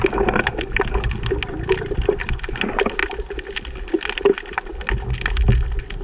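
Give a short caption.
Underwater ambience picked up by a submerged camera: a muffled, steady low rumble of moving water with a constant scatter of small clicks and crackles.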